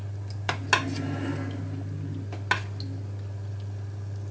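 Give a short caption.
Metal spoon clinking and scraping against a foil-lined roasting tray while basting chicken with sauce.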